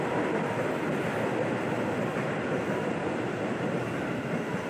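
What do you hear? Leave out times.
KRL Commuter Line electric multiple unit passing along the track.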